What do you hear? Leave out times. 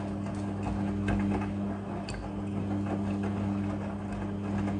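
Midea front-loading washing machine tumbling a load of clothes in its drum during the wash: a steady motor hum with the rustle and knock of the tumbling load.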